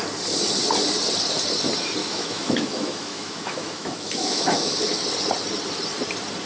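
Effervescent tablet fizzing in a cup of water: a steady high hiss of bubbles, with a few small knocks.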